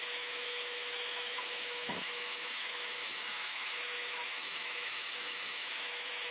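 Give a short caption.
Electric plunge router running at full speed with a steady high whine while cutting into wood.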